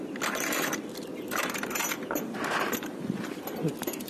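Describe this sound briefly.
A key working a steel padlock and a metal chain being pulled loose from a wooden shed door, the links rattling and clinking in irregular clusters.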